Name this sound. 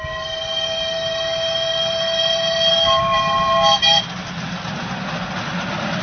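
steam train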